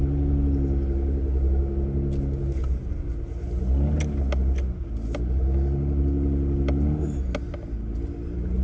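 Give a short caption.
Jeep Gladiator's V6 engine pulling at low speed on a rough dirt trail.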